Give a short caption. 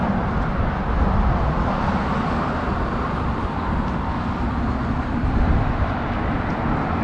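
Road traffic on a city street: a steady rush of car tyres and engines, swelling and fading as vehicles pass.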